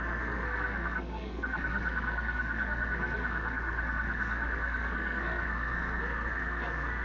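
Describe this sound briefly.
TTC subway car's telemetry data signal leaking onto the passenger PA speakers: a steady stream of harsh data tones with a low hum beneath.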